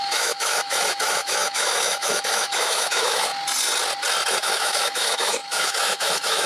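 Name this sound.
wood lathe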